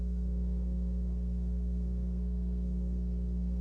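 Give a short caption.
A steady low hum made of several fixed tones, unchanging throughout.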